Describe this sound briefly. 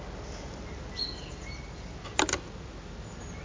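Light clicks and scrapes of a soldering iron worked against a wooden frame bar and beeswax starter strip.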